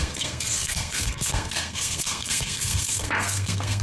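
Hand-shuffling of a Sacred Destiny Oracle card deck: a continuous run of quick card flicks and slaps, several a second.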